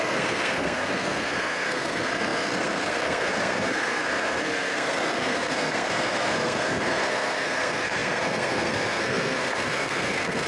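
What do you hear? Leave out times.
Honda CRF250L's single-cylinder four-stroke engine running steadily while riding on gravel, its pitch rising and falling a little with the throttle. It is heard from on board the bike, under a haze of tyre and wind noise.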